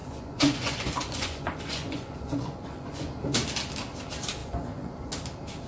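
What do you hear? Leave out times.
Hands pressing and arranging strands of yeast dough on a parchment-lined baking tray, with soft rustles of the paper in a few short bursts.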